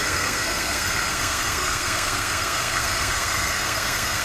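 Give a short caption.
Radio-controlled model Aermacchi MB-339 jet in flight, heard from inside its cockpit: a steady high engine whine over rushing air.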